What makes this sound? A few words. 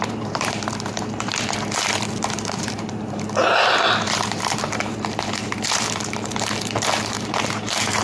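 plastic wrap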